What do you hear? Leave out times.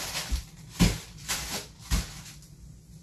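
Wrapped toilet paper rolls being handled and stacked on closet shelves: irregular rustling and swishing of the rolls, with a few soft thumps as they are set down.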